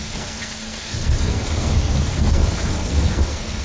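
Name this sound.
shower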